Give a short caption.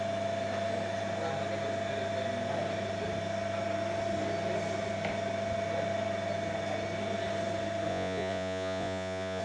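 Single-phase capacitor induction motor running steadily: a constant low electrical hum with a steady higher whine above it.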